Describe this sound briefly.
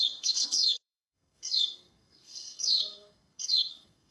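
Young white-eye (pleci) giving high, short begging chirps to call its parents, a lure call used for trapping.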